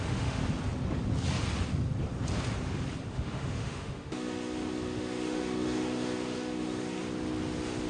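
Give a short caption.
Small inflatable boat running over open sea: wind buffets the microphone over the rush of water and the motor.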